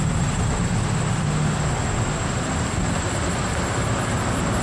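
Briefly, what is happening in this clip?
A vehicle passing.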